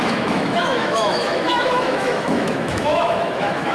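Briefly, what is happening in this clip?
Basketball bouncing on a hardwood gym floor during live play, over steady crowd chatter from the bleachers.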